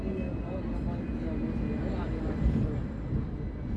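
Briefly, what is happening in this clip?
Hong Kong double-decker electric tram running along its tracks, heard on board: a steady rumble of wheels on rail, with faint whining tones that slide slowly lower in pitch.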